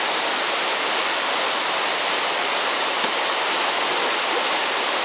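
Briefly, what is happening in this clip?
River rapids: whitewater rushing steadily over and around boulders.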